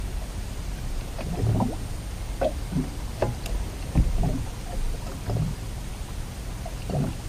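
Small waves lapping and gurgling against a small fishing boat's hull, a few soft irregular slaps over a low steady background.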